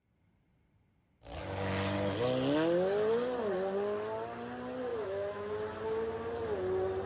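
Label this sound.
car engine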